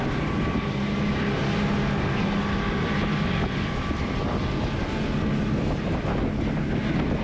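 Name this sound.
boat engine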